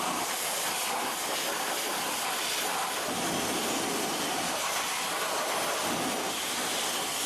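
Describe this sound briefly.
Pressure washer jet spraying water onto a car's alloy wheel and tyre: a loud, steady hiss of spray and spatter, its texture shifting as the wand moves over the wheel.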